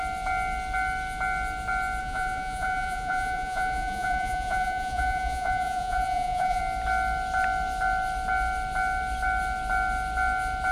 Next to the tracks, Factory sound, Cicada cry, Traffic sound, The train runs through, Railroad Crossing